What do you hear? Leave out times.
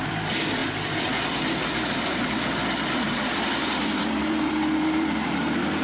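2006 New Holland TC55DA compact tractor's diesel engine running as the tractor drives on gravel.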